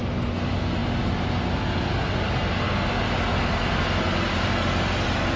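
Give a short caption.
Ford Cargo 3535M 6x4 concrete mixer truck driving past, its diesel engine running steadily with tyre noise.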